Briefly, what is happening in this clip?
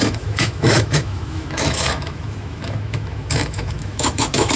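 Tools and small hardware being handled on a workbench: irregular sharp clicks and knocks over a faint low hum.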